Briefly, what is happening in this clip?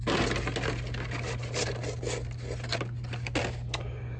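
Plastic and cardboard toy blister packs rustling, crinkling and clicking as they are handled, over a steady low hum.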